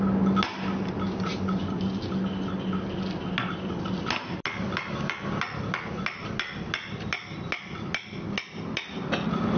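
Steel chisel being struck to chop a mortise into an old wooden beam. A few separate knocks come first; from about halfway there is an even run of sharp strikes, about three a second.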